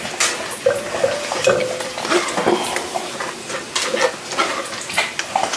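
A spoon scraping and clinking against a stainless-steel mesh strainer as thick sauce is pushed through the mesh, in irregular strokes with short metallic rings.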